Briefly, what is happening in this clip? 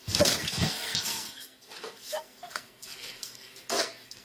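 A cat's low, drawn-out yowl that rises and falls in pitch.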